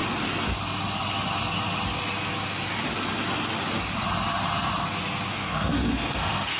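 Numatic Henry canister vacuum cleaner running steadily, a rushing suction noise with a faint high whine on top. A few knocks near the end as the metal wand and attachments are handled.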